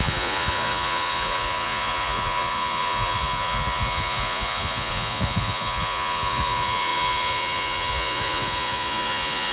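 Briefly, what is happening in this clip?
Hydrogen fuel-cell powered unmanned helicopter hovering: its electric drive gives a steady whine of several held high tones.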